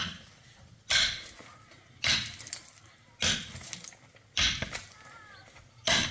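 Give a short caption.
Metal shovel digging into stony soil.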